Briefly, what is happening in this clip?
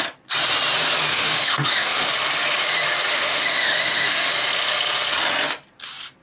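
Ryobi cordless drill boring through the steel frame plate of a garden tractor: a couple of short trigger blips.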